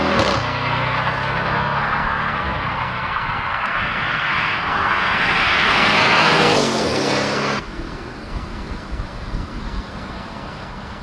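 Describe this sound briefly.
Audi RS7's 4.0-litre twin-turbo V8 accelerating hard, its pitch climbing and dropping back at three quick upshifts.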